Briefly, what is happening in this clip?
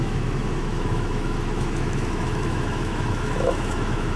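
Steady low rumble inside the cabin of a stationary Volvo S60, with a few faint clicks.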